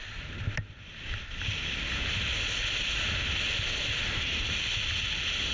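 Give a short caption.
Wind buffeting a GoPro's microphone during a fast ski descent.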